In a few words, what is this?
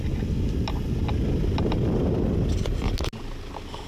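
car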